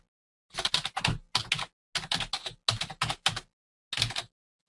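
Computer keyboard typing: faint, quick keystrokes in short bursts, stopping about four and a half seconds in.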